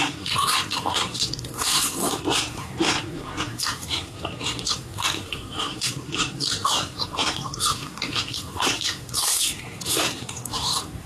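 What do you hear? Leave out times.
Raw cucumber being bitten and chewed.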